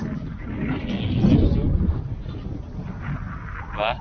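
Wind buffeting the microphone: a gusting low rumble that rises and falls, with faint voices under it.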